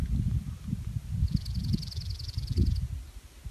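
Wind buffeting the microphone in an irregular low rumble. About halfway through, a small animal gives a high, rapid trill lasting about a second and a half.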